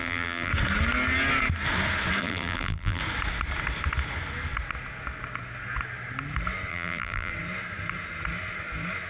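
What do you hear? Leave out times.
Racing snowmobile's two-stroke engine revving up and easing off again and again as it runs the course, with wind rushing on the microphone and a few sharp knocks.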